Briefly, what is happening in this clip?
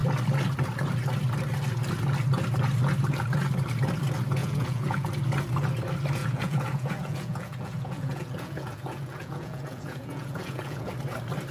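Whirlpool direct-drive top-load washing machine agitating back and forth, its motor giving a steady low hum under the swish and slosh of water in the tub.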